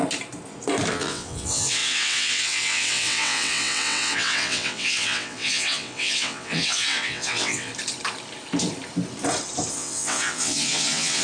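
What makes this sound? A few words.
water tap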